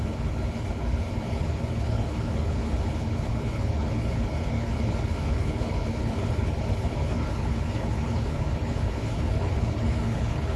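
Slant/Fin oil-fired boiler running, its oil burner firing with a steady low drone. It is still firing nearly nine minutes into a run that the owner fears is too long and wastes fuel.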